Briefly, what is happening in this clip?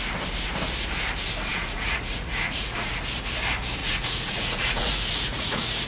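Dry-erase board eraser rubbing back and forth across a whiteboard in quick repeated strokes, wiping off marker writing.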